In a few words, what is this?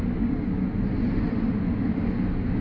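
train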